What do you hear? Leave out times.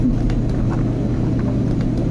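Scattered, irregular clicking of a computer mouse and keyboard over a steady low hum.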